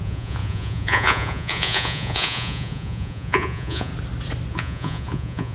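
Metal clinking and knocking as the rear main bearing cap of a Jaguar XK six, its rope seal half fitted, is handled and set over the steel rope-seal sizing tool on the engine block. A few sharp clanks come in quick succession about one and a half seconds in, followed by lighter clicks.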